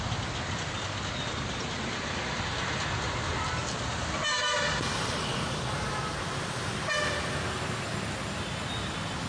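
Road traffic running steadily, with a vehicle horn honking twice: a longer blast about halfway through and a short toot a few seconds later.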